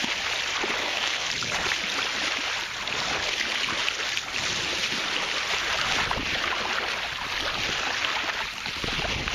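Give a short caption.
Water rushing and splashing along a sailboat's hull as it moves under sail.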